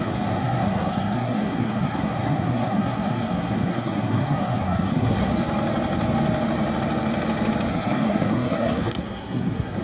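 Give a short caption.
Bobcat mini excavator's diesel engine running steadily while it drives a hydraulic flail mower head on its arm.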